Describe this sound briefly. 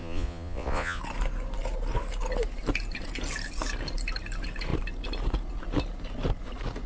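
Close-miked mouth sounds of a person eating slush ice: irregular crunchy bites and wet sucking and slurping on the soft frozen ice.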